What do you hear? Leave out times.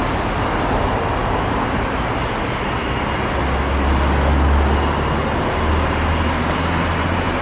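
Inline skate wheels rolling steadily on a paved path, with road traffic going by alongside.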